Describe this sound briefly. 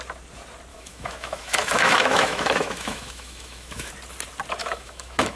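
Machete chopping into green bamboo culms.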